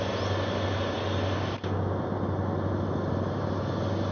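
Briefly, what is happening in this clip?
Heavy diesel trucks climbing a hill past the roadside, engines running with a strong low hum.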